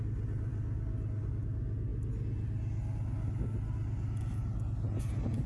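Dodge pickup's engine running with a steady low rumble as it pulls a boat trailer slowly through soft sand.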